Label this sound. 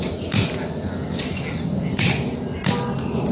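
chopping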